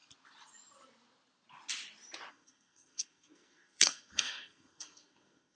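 A few knocks, clicks and rustles, with two sharp knocks close together about four seconds in.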